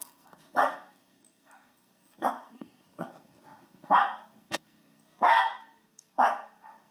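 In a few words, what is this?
dog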